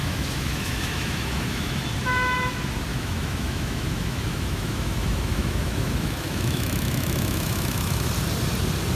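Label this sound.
traffic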